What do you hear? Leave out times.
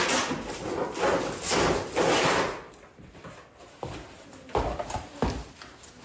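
Objects being rummaged through and handled.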